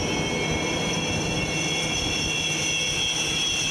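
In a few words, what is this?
jet engine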